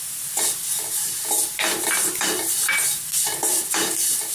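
Wooden spatula stirring and scraping fried onion masala and fresh curry leaves around a nonstick pan: short scrapes about twice a second over a light sizzle of frying.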